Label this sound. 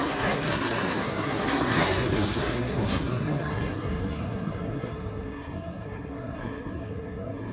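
jet aircraft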